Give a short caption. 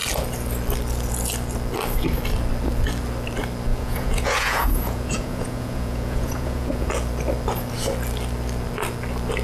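A person chewing a mouthful of pretzel dog: quiet chewing with scattered soft crunches and mouth clicks.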